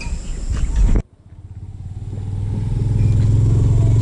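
Low rumble and knocks that cut off suddenly about a second in. Then a steady low engine drone with a fine regular pulse fades up over a couple of seconds and holds.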